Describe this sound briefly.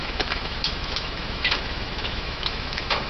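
Steady microphone hiss with about ten sharp ticks and clicks, scattered irregularly.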